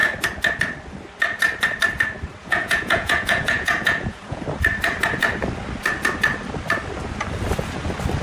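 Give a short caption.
A hand chisel scraping the inside of a wooden bowl in short bursts of rapid rattling ticks with a faint ringing tone.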